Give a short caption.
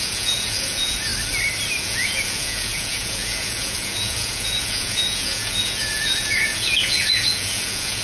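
Background nature-sound track of birds chirping, with insects trilling in short repeated pulses, over a steady high hiss.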